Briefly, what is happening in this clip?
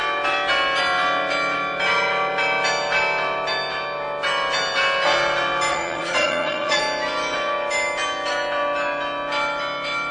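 Bells ringing in a dense peal, many struck notes ringing on over one another.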